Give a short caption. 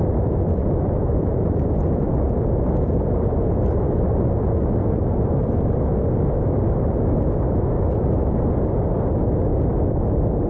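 Wind buffeting the microphone on a motorboat running at speed over choppy water: a steady, loud low rumble.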